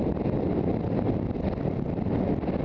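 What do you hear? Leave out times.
Steady wind noise buffeting a rider's head-mounted camera microphone as the horse moves across open ground.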